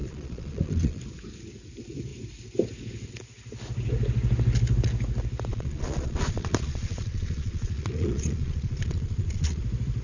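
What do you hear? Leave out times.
BigHorn 550 side-by-side UTV's engine running at low revs in low-range four-wheel drive as it eases down a steep, rocky trail.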